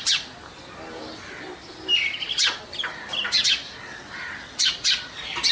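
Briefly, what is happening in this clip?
Birds chirping and calling: many quick, high chirps in irregular runs, with a few calls that slide downward in pitch.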